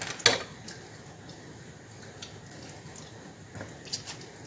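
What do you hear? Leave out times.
Kitchen scissors snipping a small raw chicken in a plastic bowl: a few sharp clicks.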